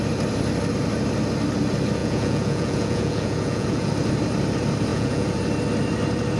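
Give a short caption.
Heavy truck driving at highway speed, heard inside the cab.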